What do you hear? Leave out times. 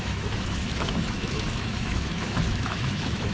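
Wind rumbling on the microphone and water lapping against the hull of a small boat drifting on open water. The rumble is steady throughout.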